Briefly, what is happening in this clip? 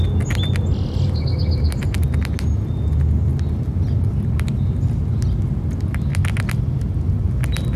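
Grey squirrel chewing dried corn kernels: sharp irregular clicks and crunches, bunched in quick clusters. Small birds chirp a few times in the background over a steady low rumble.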